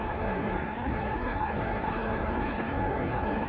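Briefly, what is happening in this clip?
Jet engine test run: an Airbus A380 engine held at steady high power inside a run-up hangar, a constant heavy rush with a steady high whine.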